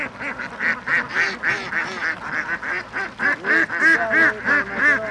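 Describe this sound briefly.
A flock of birds calling without pause.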